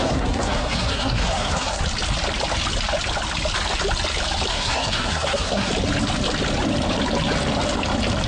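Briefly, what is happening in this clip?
Water pouring steadily from a tubewell's outlet pipe into a brick tank, splashing over the cloth held in the stream.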